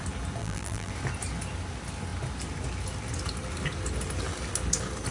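Kitchen faucet running a stream of water into a sink: a steady splashing with scattered drips.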